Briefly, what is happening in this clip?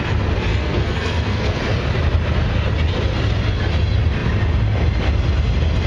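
Canadian Pacific Expressway intermodal train passing close by, its low-deck flatcars loaded with highway trailers: a steady rolling noise of steel wheels on rail that holds without a break.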